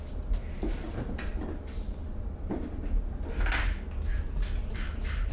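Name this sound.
handling noise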